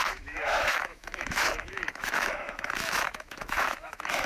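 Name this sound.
footsteps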